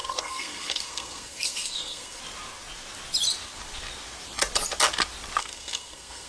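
A few sharp metallic clicks from a Phillips screwdriver working the air filter box bolts, the loudest about four and a half seconds in. Faint bird chirps sound in the background.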